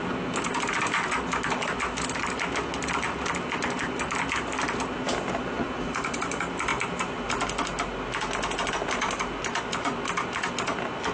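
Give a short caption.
ABKO Hacker K7900 mechanical keyboard with Kailh clicky optical switches and PBT keycaps being typed on: fast runs of crisp key clicks in bursts, with brief lulls between them.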